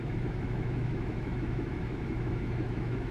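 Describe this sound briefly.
Steady low hum under a faint even hiss, with no distinct event: room tone.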